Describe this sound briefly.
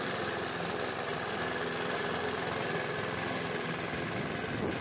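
Remote-controlled electric lawn mower running steadily, its blade spinning as it drives across and cuts grass.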